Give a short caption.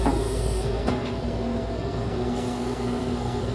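Scania R580's V8 diesel running while the JOAB hook-lift hydraulics work the hook arm back and down.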